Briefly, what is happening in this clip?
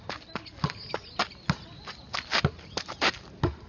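A football kicked up repeatedly off the outside of the left foot.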